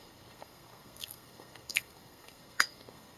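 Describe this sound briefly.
Close-miked chewing of bowtie pasta in tomato sauce with spicy Italian sausage: a steady run of small mouth clicks and bites.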